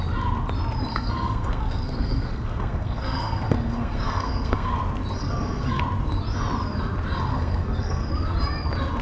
cats giardino, poreč, croatia - rain, umbrella, seagulls
rainy day, sleeping cats all over beautiful garden ...